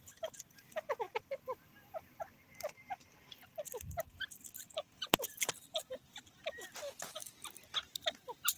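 Grey francolin giving soft, short chirping call notes, several a second, with a sharp click about five and a half seconds in.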